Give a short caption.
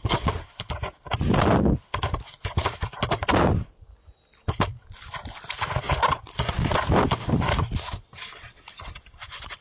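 Roosevelt elk rubbing its furry hide against a trail camera: loud, irregular scraping and bumping of fur on the camera body.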